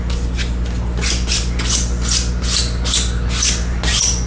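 Panini Prizm football cards sliding against one another as a pack is flipped through by hand: a quick swish about three times a second, starting about a second in, the loudest near the end.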